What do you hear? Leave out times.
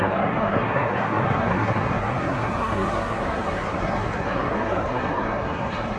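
Jet noise from a Boeing 777-200ER's twin GE90 engines on landing rollout.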